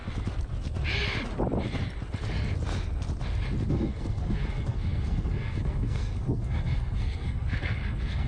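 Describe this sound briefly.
Horse cantering on turf, its hoofbeats heard from the saddle under a steady rumble of wind on the helmet camera's microphone.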